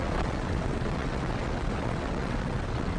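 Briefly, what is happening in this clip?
Motorcycle riding at speed: a steady rush of wind over the microphone dominates, with the engine's low drone underneath.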